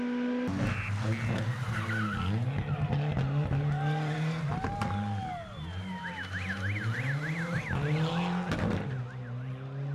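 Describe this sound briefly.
Rally cars at full attack, their engines revving hard and rising and falling in pitch as they shift up and down through the gears.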